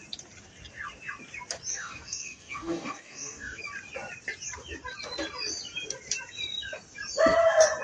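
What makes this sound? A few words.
bird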